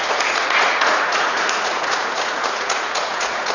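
Audience applauding, loudest about half a second in and then slowly fading.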